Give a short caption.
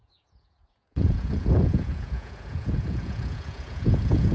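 Wind buffeting the microphone outdoors: a loud, uneven low rumble that comes in gusts.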